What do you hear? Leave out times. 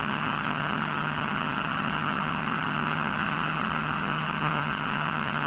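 Ford GT cruising, heard from inside the cabin: a steady engine hum under an even hiss of road and wind noise.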